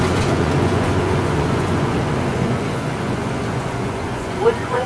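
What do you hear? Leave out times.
Interior of a 2009 NABI 40-SFW transit bus with a Caterpillar C13 diesel engine: the engine idles at a stop.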